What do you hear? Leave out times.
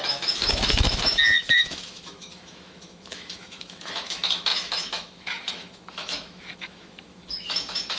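Meyer's parrot attacking a plush toy bird.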